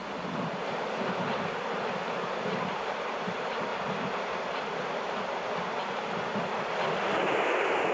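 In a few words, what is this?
trail camera recording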